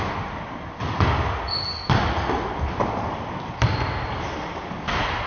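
Basketball bouncing on a court floor, dull thuds roughly once a second, each with a short echo, and one brief high squeak about two seconds in.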